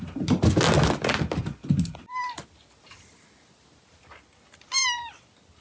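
Cat thudding and scrambling across carpet for about two seconds, the loudest part, then a short chirp and, about four and a half seconds in, a brief meow.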